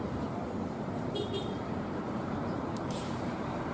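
Large buses passing on a busy road, their engines and tyres making a steady traffic rumble. A brief high tone sounds about one and a half seconds in, and a short hiss about three seconds in.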